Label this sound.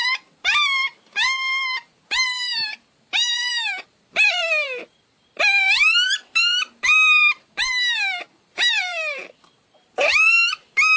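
puppy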